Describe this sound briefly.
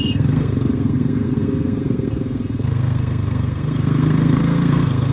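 Motorcycle engine running on the move, its pitch rising and falling with changes of speed.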